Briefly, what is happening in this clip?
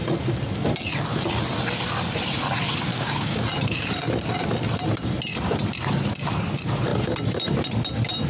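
Metal spatula stirring and scraping a thick creamy mixture in a wok over the heat.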